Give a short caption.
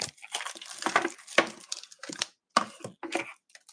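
Plastic wrap being torn and peeled off a wooden puzzle board, crinkling and crackling irregularly.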